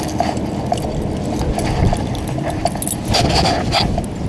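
Handling noise of the camera rubbing against a nylon jacket: a low rumble with scattered small clicks and light jingles, the loudest a few seconds in.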